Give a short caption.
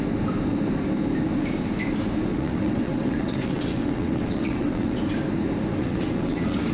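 Watson-Marlow peristaltic chlorine dosing pump drawing liquid during calibration: small irregular drips and gurgles of liquid over a steady low hum with a faint high whine.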